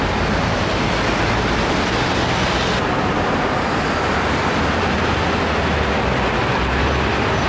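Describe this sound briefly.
Busy city street traffic with vehicles passing steadily.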